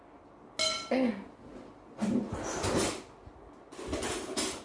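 Dishes and tableware clattering and clinking in a few short bursts, about two seconds in and again about four seconds in.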